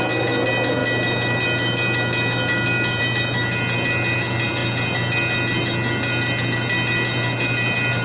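A train running past: a steady sound with a low hum and a few held high-pitched tones.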